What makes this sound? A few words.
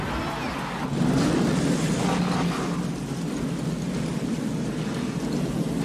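engine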